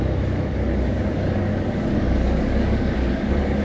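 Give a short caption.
Car engines and tyres running in an underground car park.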